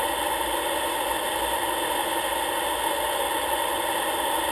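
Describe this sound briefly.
Aircraft engine drone and airflow noise heard inside the cockpit, steady and unchanging throughout.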